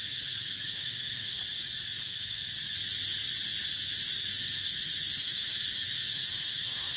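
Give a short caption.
Steady insect chorus in the forest, a continuous high-pitched drone with no breaks.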